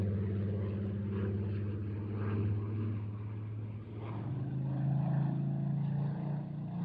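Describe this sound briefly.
Spitfire Mk XIV's Rolls-Royce Griffon V12 engine running in flight.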